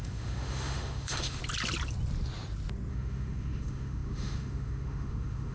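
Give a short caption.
Steady low rumble throughout.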